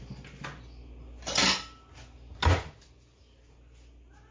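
Dishes handled in a kitchen: a few light clicks, a short scrape about a second in, then one sharp knock a second later, the loudest sound.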